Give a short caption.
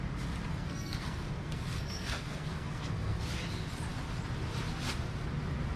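Steady low rumble like a running engine or passing traffic. Over it come a few short scrapes and rustles as a knife cuts salmon on a cutting board and plastic bags are handled.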